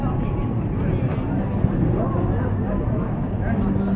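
Indistinct voices of people talking, over a steady low hum.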